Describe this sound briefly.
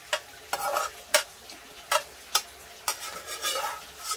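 A spoon scraping and clinking against a pot as the last of a mixed rice meal is scooped up.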